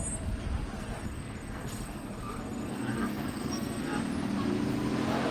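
Low outdoor traffic rumble, with a murmur of voices building in the second half.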